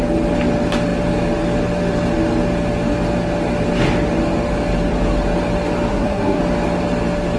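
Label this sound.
room hum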